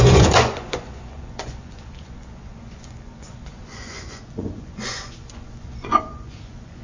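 Emerson microwave oven running with a loud hum and dense crackling from arcing inside, the sparking that a stick of butter set off; it cuts off suddenly about half a second in. Then light clicks and handling knocks.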